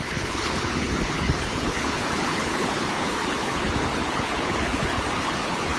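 Small waves breaking and washing up on a sandy beach, a steady rush of surf, with wind rumbling on the microphone.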